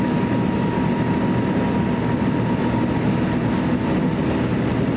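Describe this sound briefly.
Running sound inside a JR Central KiHa 75 diesel railcar under way: the diesel engine's steady drone over the rumble of wheels on rail.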